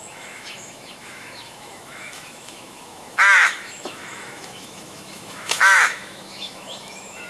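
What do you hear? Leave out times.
Adult rook cawing.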